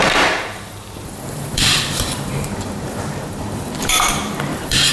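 A metal baking tray set down on a wooden board with a sharp clatter and a short ring at the start, then a single knock about two seconds in. Near the end a metal ladle clinks against a steel pot, twice.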